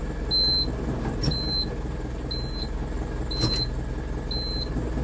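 Renault Ceres 340X tractor's diesel engine running steadily, heard from inside the cab. Over it, a short high-pitched beep repeats about once a second, with a couple of light knocks.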